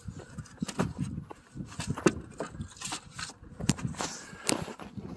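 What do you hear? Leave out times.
Phone handling noise.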